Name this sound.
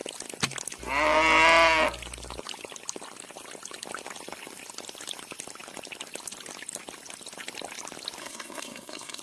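water pouring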